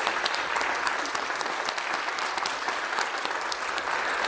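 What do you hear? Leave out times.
A church congregation applauding steadily, many hands clapping together, with no break.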